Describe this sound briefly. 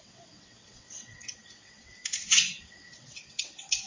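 Shell of a boiled egg being cracked and peeled by hand: scattered small clicks and crackles, with a few longer crackling bursts.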